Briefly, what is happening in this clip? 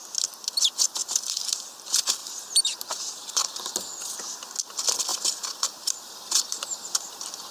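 Small birds, greenfinches and a tit, feeding at a mesh bag of nuts: an irregular run of sharp ticks, taps and rustles from beaks pecking the nuts through the netting and feet shifting on the wooden perch, with faint high chirps behind.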